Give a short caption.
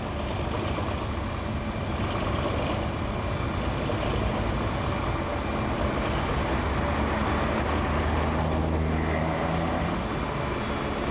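Class 37 diesel locomotive running steadily as it passes slowly at the head of a train of loaded ballast wagons.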